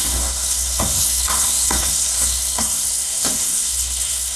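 Masala of tomatoes and spices sizzling in hot oil in a pressure cooker, with a steel ladle scraping and clinking against the pot about six times as it is stirred.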